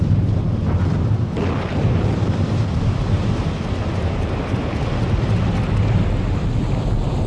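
A brick building collapsing in an explosive demolition: a long, loud, deep rumble of falling masonry. It grows hissier about a second in.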